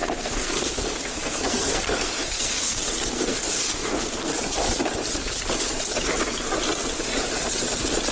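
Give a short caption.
Electric mountain bike on a Vittoria Mazza front tyre descending a rough trail: tyres crunching over stones and the bike rattling continuously with a dense spatter of small knocks.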